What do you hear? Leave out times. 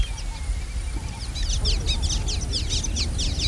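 Small birds calling.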